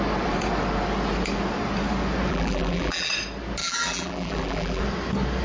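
Metal utensil clinking against a glass mixing bowl a few times, with short ringing chinks around the middle, while cooked green lentils and pearl couscous are stirred. A duller knock comes near the end.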